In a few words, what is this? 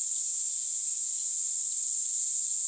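insects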